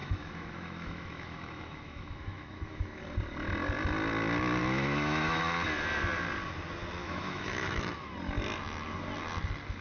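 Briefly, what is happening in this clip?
Onboard sound of a dirt-track racing engine, revving hard up through its range and backing off again for the turns.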